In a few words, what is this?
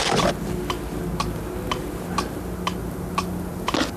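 ticking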